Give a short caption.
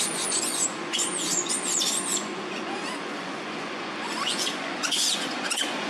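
Baby macaque crying in distress with high-pitched, wavering squeals.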